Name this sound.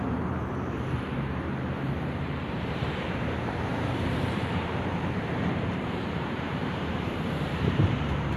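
horn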